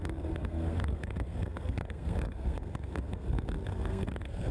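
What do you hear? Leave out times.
Alfa Romeo Autodelta 2.5 V6 of a vintage racing hydroplane running steadily under way, heard from the bow.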